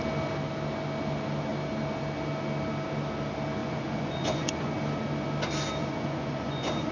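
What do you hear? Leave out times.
Okuma LB 300M CNC lathe running under power.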